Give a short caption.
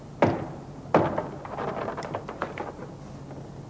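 Mk1 VW Golf Cabriolet rear side trim panel being pried loose with a flat plastic lever and pulled away: four sharp clacks as it comes free.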